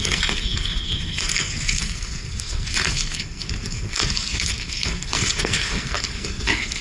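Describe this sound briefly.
Dry leaf litter and twigs crackling and rustling in irregular sharp snaps as someone moves and pushes through the undergrowth.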